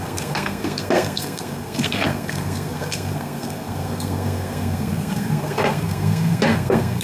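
People chewing and biting into crispy cheese-powdered fried chicken, with a few sharp crunches spread through, over a low steady hum.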